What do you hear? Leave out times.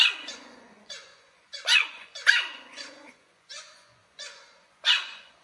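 Pomeranian barking repeatedly.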